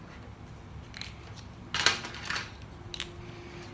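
Felt-tip markers being handled on a table: a few short clicks and scrapes, the loudest about two seconds in, as one marker is capped and put down and another is uncapped.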